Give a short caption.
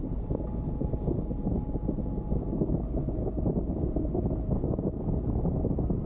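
Suzuki Jimny driving along a gravel forest track, heard from a roof-mounted camera.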